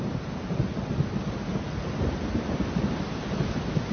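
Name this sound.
thunderstorm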